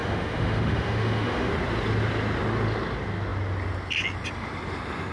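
Steady wash of surf breaking on the beach, with wind on the microphone. Two short high chirps come close together about three and a half seconds in.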